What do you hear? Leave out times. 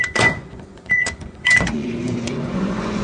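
Microwave oven cooking a bag of microwave popcorn: a few keypad beeps.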